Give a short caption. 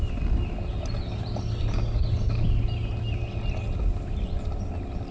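Small birds chirping in short repeated phrases over a steady low hum.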